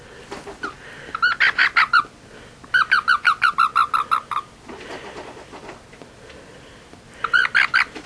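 A frog held in the hand calling in three bursts of quick, evenly spaced chirps, about nine a second. The first burst comes about one and a half seconds in, a longer one follows just after, and a short one comes near the end.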